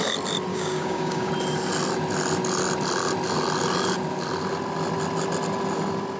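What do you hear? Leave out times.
Turning tool scraping the inside of a segmented wooden bowl as it spins on a lathe. The scraping swells and fades as the tool is worked across the wood, over a steady motor hum.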